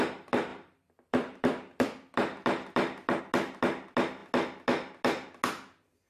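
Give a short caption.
Paintless dent repair tap-down: a small hammer striking a knockdown punch held on a car door's sheet metal, knocking down the high spots around a stretched crease.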